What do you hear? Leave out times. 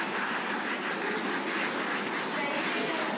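Whiteboard being wiped clean, a run of repeated rubbing strokes across its surface.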